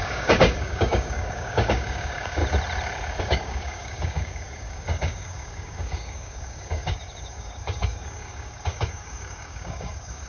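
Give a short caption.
Single-car Ise Railway Ise III-type diesel railcar passing, its wheels clicking over the rail joints.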